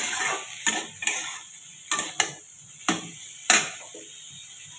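Metal spatula scraping and knocking against a steel kadhai as thinly cut potatoes are stirred while they fry, about seven strokes in the first four seconds. A faint sizzle of hot oil runs underneath and is all that is left near the end.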